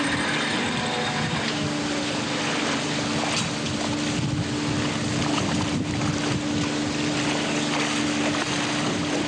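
Fishing boat's engine running with a steady hum, over the rush of sea water along the hull and wind buffeting the microphone.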